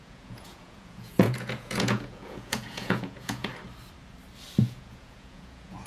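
Handling knocks and clicks of a hollow survival-stick tube and a pen. There is a sharp knock about a second in, a run of taps and clicks over the next two seconds, and one more knock about four and a half seconds in.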